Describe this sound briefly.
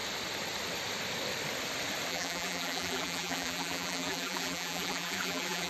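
Basin fountain's row of slanted water jets spraying into a shallow pool.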